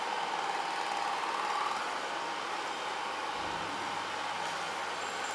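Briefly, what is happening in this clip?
Super 8 film projector running: a steady, rapid mechanical clatter and whir.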